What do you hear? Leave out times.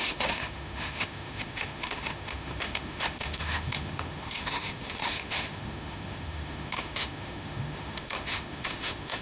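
Small craft scissors snipping thin cardstock: faint, crisp snips in irregular runs with short pauses between them.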